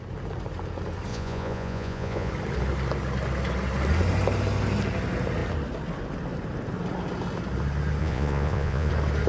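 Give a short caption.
A steady mechanical whine made of several stacked tones, with a few sharp clicks, from the Oerlikon GDF twin 35 mm anti-aircraft gun mount.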